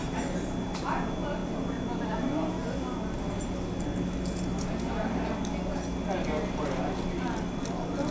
Soundscapes > Urban
Coffee Shop Ambience , Northtown Coffee, Arcata, CA
Field recording of a cafe in Arcata California. Getting Coffee in line at Northtown Coffee, with all the hubbub of humans and espresso machines. footsteps, talking, chattering, clinks, clanks, air, and coffee being poured. Recorded with a Tascam DR-05 and lightly processed in Reaper. Enjoy~
fx, general-noise